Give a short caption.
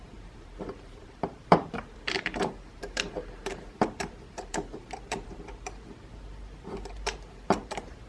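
Irregular small metallic clicks and clinks as the brass burner and valve parts of a gasoline blowtorch and a steel open-end spanner are handled and set down on a wooden workbench, with a few louder knocks.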